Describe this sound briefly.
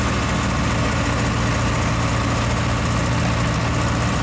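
Diesel engines and silage-handling machinery running steadily as a walking-floor trailer unloads silage into a bagging machine, with a skid steer working alongside.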